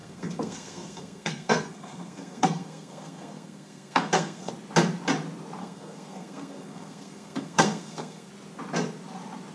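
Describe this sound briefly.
Cookware clattering: pot lids, pans and utensils knocked and clinked against each other on an electric stove, about a dozen irregular clacks over a low steady hum.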